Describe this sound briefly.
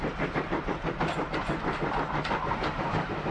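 GWR 64xx-class pannier tank steam locomotive chuffing with a rapid, even beat of exhaust as it approaches and passes hauling a train of coaches.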